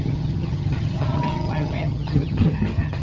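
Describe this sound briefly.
A small engine running steadily with a low drone, slowly fading over the stretch.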